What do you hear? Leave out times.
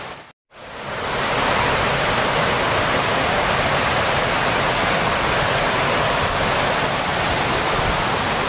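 Rushing water of a rocky mountain stream at a waterfall, a steady full hiss of water pouring over rock.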